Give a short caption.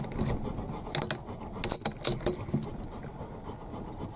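Small handling knocks and clicks over a low rustling background.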